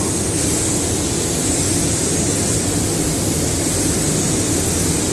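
Compressed-air paint spray gun hissing steadily as it sprays a car body, over a steady low rumble.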